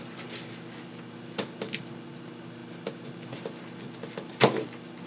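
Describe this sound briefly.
Scattered light clicks and taps of small quadcopter parts being handled and fitted together on a workbench.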